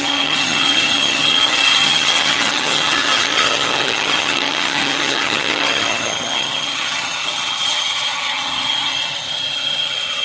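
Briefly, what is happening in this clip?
Radio-controlled scale Robinson R22 model helicopter flying, its motor and rotor running steadily with a high whine.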